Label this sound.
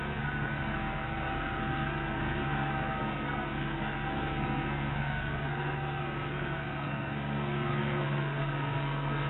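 hum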